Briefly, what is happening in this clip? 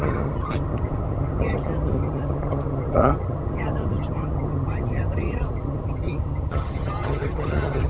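Car driving, heard from inside the cabin: a steady low rumble of engine and tyres on the road.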